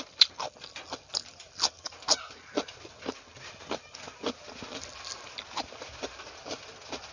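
Close-miked eating sounds: irregular wet mouth clicks, lip smacks and chewing as rice and chicken curry are eaten by hand, with fingers working the rice on the plate.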